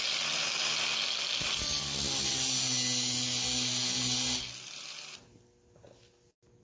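Angle grinder with a thin cutoff disc cutting a slot across the head of a rusted, stripped eight-point trailer-panel screw, so that it can be turned out with a flat-blade screwdriver. The grinder runs steadily under load, then stops about four and a half seconds in and winds down briefly.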